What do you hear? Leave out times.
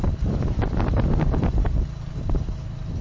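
Motorbike tuk-tuk carriage rattling and knocking over a rough dirt road, with its motorbike engine running underneath.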